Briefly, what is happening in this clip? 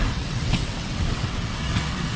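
Coaches of an arriving steam-hauled passenger train rolling past: a steady low rumble of wheels on rails, with a few clicks over the rail joints.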